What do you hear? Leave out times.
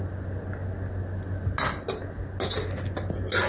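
A metal spoon clinking and scraping against a cooking pot and a china plate as rice is served.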